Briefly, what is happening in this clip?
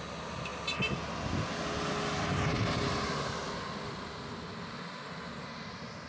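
Road traffic passing on a hill road.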